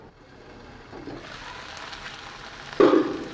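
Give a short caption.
Spiced potato and meat filling sizzling in a frying pan as the last of its water cooks off.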